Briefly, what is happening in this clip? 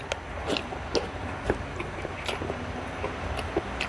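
Close-miked eating.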